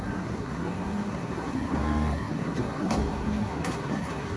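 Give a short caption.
Autocar ACX garbage truck's diesel engine running while its hydraulic arm lowers the Curotto Can from over the cab down to the front of the truck.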